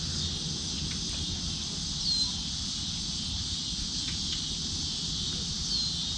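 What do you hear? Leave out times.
Steady high-pitched chorus of evening insects.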